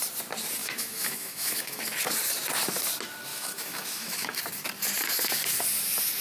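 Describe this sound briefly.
A sheet of paper rustling and crinkling in the hands as it is folded into a paper plane, with irregular sharp crackles as the folds are made and pressed.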